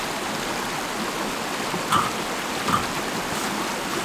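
Steady rush of water from a small creek, with two brief knocks about two and three seconds in.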